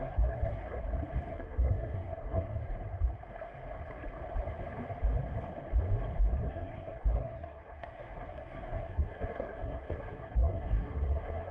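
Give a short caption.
Muffled swimming-pool water noise: a steady hum under irregular low thumps and sloshing.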